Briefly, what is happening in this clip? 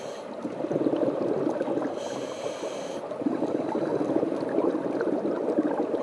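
Scuba diver breathing through a regulator underwater.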